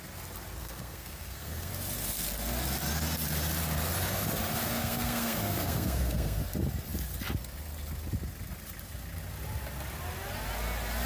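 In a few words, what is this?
car engine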